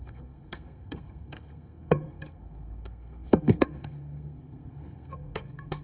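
Light, sharp taps and knocks at irregular intervals, about fifteen in all, with a quick cluster of louder ones in the middle, over a faint low hum.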